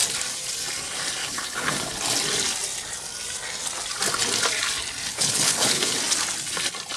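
Garden hose with a spray nozzle spraying water into plastic tote planters of soil and plants: a steady hiss and splash that swells and eases a little as the spray moves.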